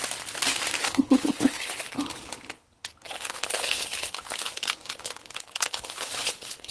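Strip of small plastic drill bags from a diamond-painting kit crinkling as it is handled and shuffled, with irregular crackles and a brief pause about two and a half seconds in.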